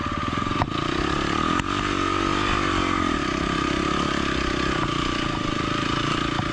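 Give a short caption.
KTM 250 XC-F four-stroke single-cylinder dirt bike engine running under the rider, its revs rising and falling over and over as it is ridden through mud.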